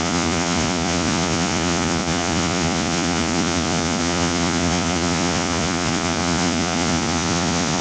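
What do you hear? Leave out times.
Muddy monsoon floodwater spilling through the open spillway gates of a hydroelectric dam and churning in the river below: a loud, steady rush of water that never lets up.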